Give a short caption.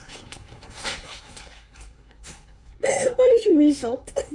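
A dog whining and barking in several separate bursts, with pitched calls that slide downward and waver.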